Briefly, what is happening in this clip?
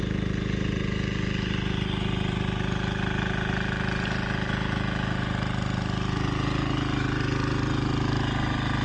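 Walk-behind power tiller's single-cylinder diesel engine running steadily with an even, rapid pulse while its rotary tiller works the soil between crop rows.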